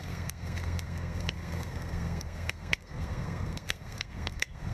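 Dry grass and twigs crackling and snapping as a small fire catches and is fed with sticks, a handful of sharp separate pops over a low steady rumble.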